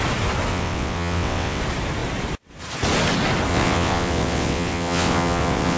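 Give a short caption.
Thunderstorm.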